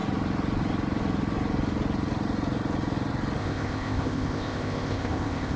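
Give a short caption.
Engine of a motorcycle-type all-terrain vehicle (Kirov SR-21 motovezdekhod) running steadily under way.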